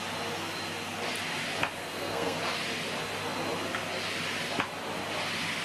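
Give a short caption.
A Numatic Hetty HET160 bagged cylinder vacuum cleaner running steadily, a constant motor whine with a rushing suction hiss. A few sharp knocks come through as the machine and its hose are handled, and the sound briefly dips after some of them.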